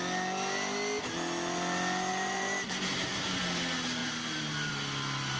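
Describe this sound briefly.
Westfield open sports car's engine heard from the cockpit on a track lap, its note climbing under acceleration and falling away repeatedly when lifting and braking for corners, over a rush of wind past the open cockpit.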